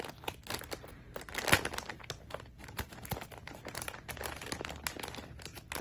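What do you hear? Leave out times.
Clear plastic packaging bag crinkling and rustling in irregular crackles as it is handled and opened.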